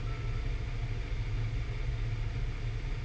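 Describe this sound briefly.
Steady low outdoor rumble.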